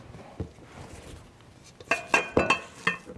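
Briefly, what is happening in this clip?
Spatula scraping and knocking against a stainless steel mixing bowl while cookie dough is worked and scooped out.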